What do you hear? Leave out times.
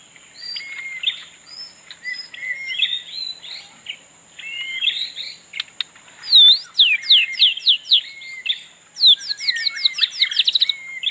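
Several birds singing and chirping at once.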